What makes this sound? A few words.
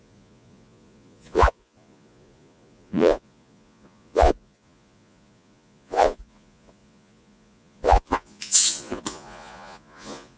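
cardboard box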